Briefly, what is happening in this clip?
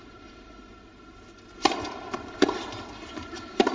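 A tennis rally.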